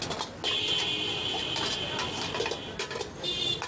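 A metal ladle clanking and scraping against an iron wok as fried rice is stir-fried and tossed, with many quick strikes over a steady frying hiss. A steady high-pitched tone sounds from about a second in until about three seconds in.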